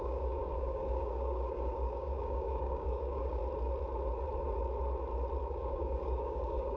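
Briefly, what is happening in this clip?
Steady wind and road noise on a bicycle-mounted camera while cycling, with a heavy low rumble from wind buffeting the microphone.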